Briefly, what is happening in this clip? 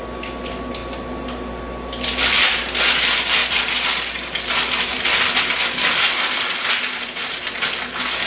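Fruity Pebbles candy being handled for a shake.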